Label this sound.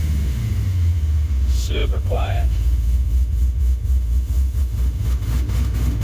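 car engine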